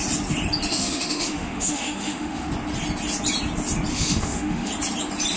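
Pencil sketching on paper: quick, irregular scratchy strokes, over a steady low hum.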